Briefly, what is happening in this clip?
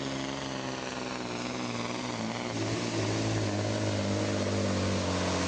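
Volvo FH16 pulling truck's diesel engine running flat out under heavy load as it drags the weight sled.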